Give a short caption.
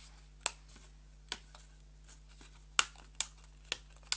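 Irregular sharp clicks and light taps of thin wooden puzzle pieces being handled and fitted together, some single and some in quick clusters.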